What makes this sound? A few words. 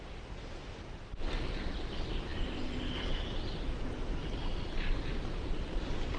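outdoor ambience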